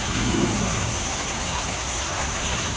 Owl Creek, Queeny Park, Town and Country, Missouri, USA - Owl Creek Crossing
Recording off trail crossing Owl Creek in Queeny Park
Missouri, United States, 16 August 2022, ~19:00